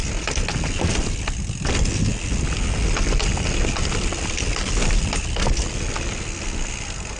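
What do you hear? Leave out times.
Mountain bike ridden fast down a dirt trail: a continuous low rumble of air and tyres on dirt, broken by frequent sharp rattles and knocks as the bike goes over bumps.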